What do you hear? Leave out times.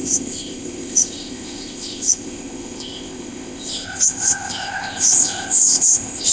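Yellow-vented bulbul nestlings begging.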